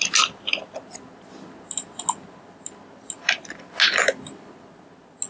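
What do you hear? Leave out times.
Scattered clicks of a computer keyboard and mouse, typing in small clusters with short pauses between them.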